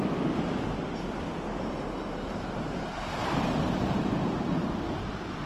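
Sea waves breaking and washing up a pebble beach, surging louder twice: once at the start and again about three seconds in.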